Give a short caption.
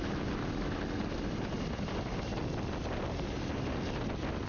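BMW R18's 1800 cc boxer twin engine under way, its note rising several times as the bike accelerates through the gears, beneath heavy wind noise on the microphone.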